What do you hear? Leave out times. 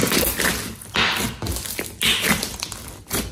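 Hands squeezing, kneading and stretching a large glossy slime: sticky squishing full of small clicks and pops. It comes in four spells with short quiet pauses between.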